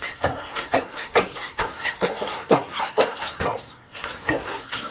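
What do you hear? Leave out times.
Soapy bath water splashing and sloshing in a plastic basin as a cat is bathed: a quick, irregular run of small splashes and drips.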